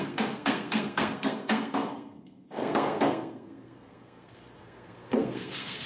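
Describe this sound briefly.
Body hammer tapping a steel car door panel against a dolly, in runs of quick light blows with pauses between, knocking out flat, rolled-in spots along the door edge.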